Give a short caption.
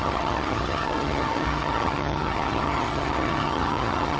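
Sawmill canter line running: the circular saws of a track-chain log canter sawing a log, together with the conveyor chains, a steady mechanical hum with whining tones.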